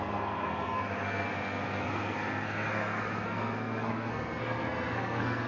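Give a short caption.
Engines running steadily: a low, even hum with faint higher tones over a haze of noise.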